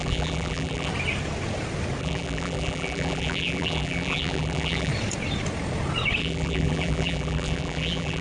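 Birds chirping in short, scattered calls over a faint, steady low rumble of outdoor background noise.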